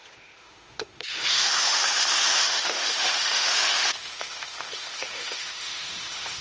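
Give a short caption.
Hilsa fish pieces sizzling in hot oil in a wok as they are lightly fried. The sizzle comes in loud spells broken by quieter gaps with a few sharp clicks.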